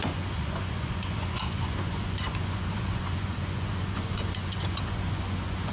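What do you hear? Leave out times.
Hand tools working on a bolt: a socket and wrench clicking and clinking as they are seated on the 17 mm engine-mount bolt.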